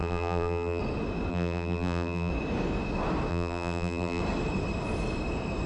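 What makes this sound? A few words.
subway train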